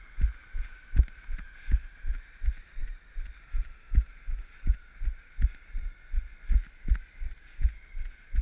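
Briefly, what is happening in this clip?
Running footfalls jolting the camera the runner carries.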